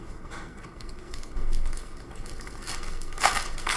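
Hockey trading cards being slid and flipped against one another in the hands: light card-stock clicks and rustles, with a brighter cluster of snaps about three and a half seconds in.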